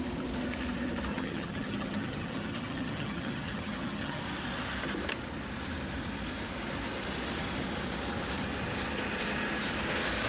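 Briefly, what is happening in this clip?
Wind buffeting a Sony HDR-AS100V action camera's microphone while it moves along a street, with steady road rumble and passing car traffic, and a few light clicks.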